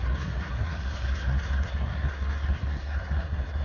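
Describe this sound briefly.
GE B36-7 diesel locomotive's V16 engine running with a steady low rumble as it backs a string of covered hoppers slowly.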